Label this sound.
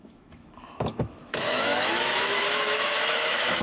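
cordless drill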